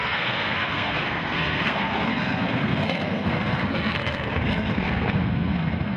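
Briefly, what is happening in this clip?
Fighter jet's engine noise during a display flypast.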